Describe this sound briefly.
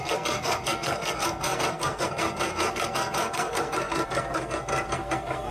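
Benchtop drill press running and drilling into a flat metal bracket strip.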